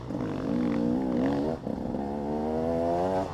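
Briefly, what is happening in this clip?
Dirt bike engine being ridden hard, the revs rising and falling over and over as the throttle is worked, with scattered clattering knocks.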